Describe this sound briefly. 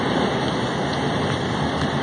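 Baby capybara chirping.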